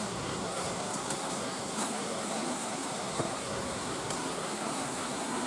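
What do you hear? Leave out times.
Mountain stream rushing over rocks as a steady, even wash of water noise, with a few faint clicks.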